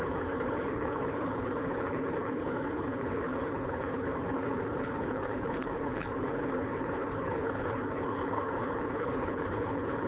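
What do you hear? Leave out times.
Steady rush of wind and road noise on a camera riding on a moving fixed-gear bicycle, with city car traffic around it and a few faint clicks.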